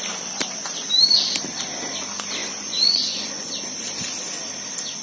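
A bird giving a short rising call three times, about every two seconds, over a steady high insect drone, with a few faint clicks.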